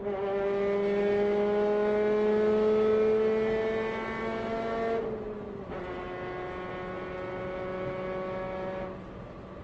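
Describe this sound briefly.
Honda Civic Type R FD2's 2.0-litre VTEC four-cylinder engine and exhaust pulling under steady acceleration, its note climbing slowly.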